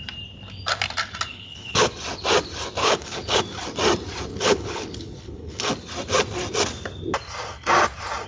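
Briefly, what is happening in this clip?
Hand saw cutting through firewood.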